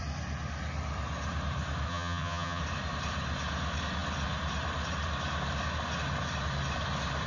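John Deere 5100M tractor's four-cylinder diesel engine running steadily while it pulls a John Deere 450M round baler through the hay.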